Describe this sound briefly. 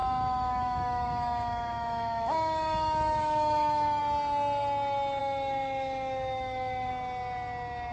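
Fire truck siren sounding a long, slowly falling tone.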